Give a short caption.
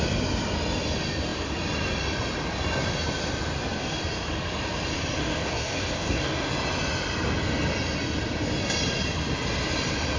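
Coal train's freight cars rolling past at close range: a steady rumble of steel wheels on rail with a faint, wavering high squeal from the wheels.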